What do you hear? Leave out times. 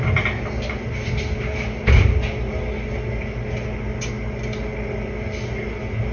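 Kitchen doors being handled.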